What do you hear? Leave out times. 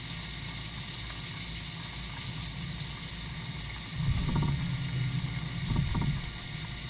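Small 30-taper CNC drilling and tapping machine running a high-speed milling toolpath under flood coolant.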